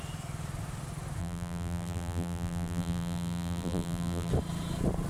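Motorcycle engine running steadily under way, a low pulsing drone with road and wind noise. A few light knocks in the second half, and a faint high tone for about two seconds midway.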